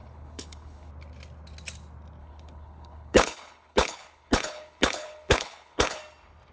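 Six gunshots in quick succession, about half a second apart, each with a short ring, from another shooter on the range. Before them come a few light clicks as .45 cartridges are pressed one by one into a pistol magazine.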